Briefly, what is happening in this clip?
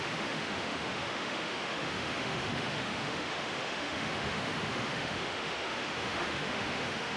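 Steady rushing noise of running water, with a few sharp pops from a burning wood fire.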